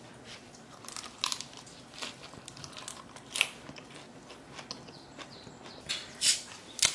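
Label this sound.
water pouring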